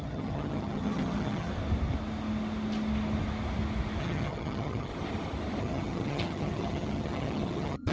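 City traffic noise from vehicles around a station, with a steady low hum for a few seconds. Near the end the sound cuts out for a moment and a steadier engine drone follows.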